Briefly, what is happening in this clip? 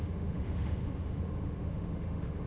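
Bus engine and road noise heard from inside the cabin: a loud, steady low rumble.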